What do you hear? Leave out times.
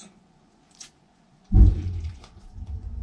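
Shredded paper rustling faintly as it is spread by hand in a worm bin, with scattered light crackles.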